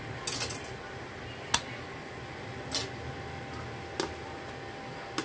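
A knife blade knocking and scraping against an aluminium momo steamer plate as steamed momos are lifted out with it: about seven light, sharp clicks, irregularly spaced, over a low steady hum.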